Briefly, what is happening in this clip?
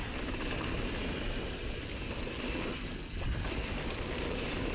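Mountain bike riding down a dirt trail: tyres rolling over dirt and the bike rattling over bumps, with wind on the microphone.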